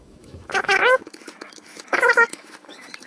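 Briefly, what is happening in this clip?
An animal calling.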